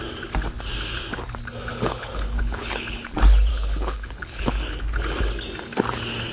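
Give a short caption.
Mountain bike riding over a bumpy dirt trail.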